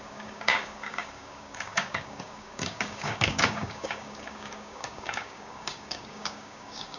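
Plastic K'nex rods and connectors faintly clicking and snapping together as they are handled and fitted, in irregular clicks a second or so apart.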